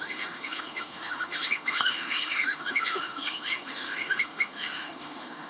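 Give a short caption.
Birds chirping and twittering over a steady high-pitched whine.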